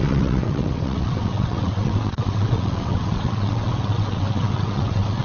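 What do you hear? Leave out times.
Small river boat's motor running steadily at speed.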